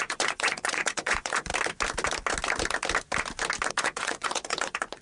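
Audience applauding: a dense, irregular patter of many hands clapping that stops near the end.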